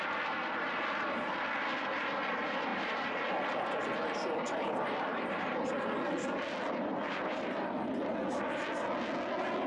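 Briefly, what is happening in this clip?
Saab JAS 39C Gripen fighter's single Volvo RM12 turbofan engine, loud and continuous as the jet flies past and climbs away.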